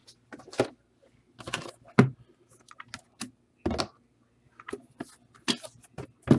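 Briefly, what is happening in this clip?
Irregular clicks and knocks of objects being handled and set down on a tabletop.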